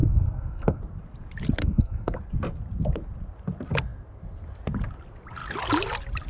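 Shallow salt water lapping and splashing against the side of a boat as a bonefish is held in the water and released, over a low rumble of wind on the microphone. A louder burst of splashing comes about six seconds in as the fish swims off.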